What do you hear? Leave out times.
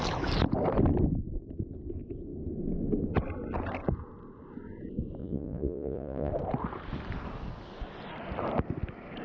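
Whitewater of a broken wave rushing and splashing around a bodyboard, heard right at the water surface.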